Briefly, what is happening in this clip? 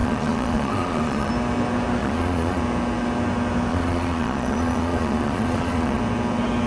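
Cotton candy vending machine running as it spins a ball of floss: a steady motor hum with several steady whining tones over an even rush of noise.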